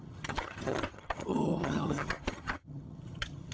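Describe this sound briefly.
Skateboard wheels rolling on a concrete sidewalk, with many irregular sharp clacks and knocks from the board.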